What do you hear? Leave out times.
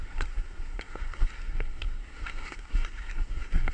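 Mountain bike rolling fast over a dirt and gravel track: tyre noise with frequent rattles and knocks from the bike over bumps, and a low wind rumble on the microphone.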